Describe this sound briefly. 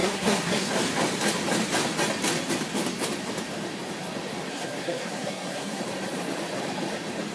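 BNSF freight train of covered hopper cars rolling past, wheels clicking over the rails in an uneven clickety-clack over a steady rumble.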